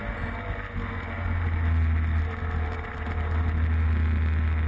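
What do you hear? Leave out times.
Onboard sound of a classic racing sidecar outfit's engine running hard at speed on the circuit. It is held at high revs for long stretches and eases off and opens up again a few times.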